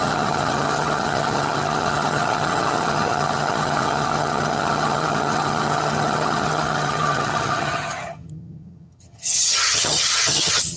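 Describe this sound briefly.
Milling machine running under cut, with an end mill side-milling a workpiece held in a vise: a steady multi-pitched whine.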